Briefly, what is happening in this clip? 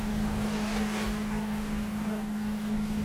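A steady low hum of ship's engines carries across the water, unchanging throughout, with wind buffeting the microphone.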